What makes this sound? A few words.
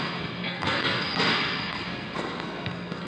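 basketball bounce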